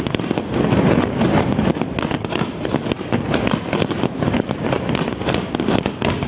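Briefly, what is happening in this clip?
Fireworks display.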